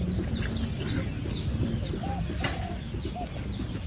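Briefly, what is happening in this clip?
Birds calling in the background.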